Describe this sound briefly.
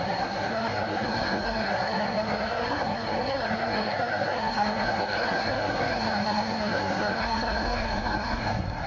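Homemade quadcopter's electric motors and propellers running with a steady multi-tone whine, heard from the camera mounted on the craft.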